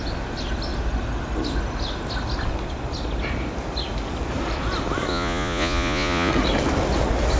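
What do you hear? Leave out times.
Small birds chirping in a quick series of short high calls.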